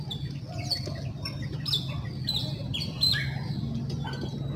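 Small birds chirping, a quick run of short falling calls that thins out after about three and a half seconds, over a steady low hum.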